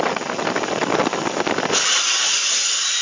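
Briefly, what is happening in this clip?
ScanEagle drone's small piston engine running steadily at full power on its catapult launcher.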